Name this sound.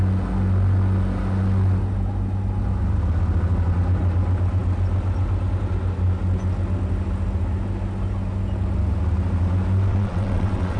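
bulldozer engine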